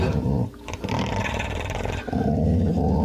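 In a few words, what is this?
dog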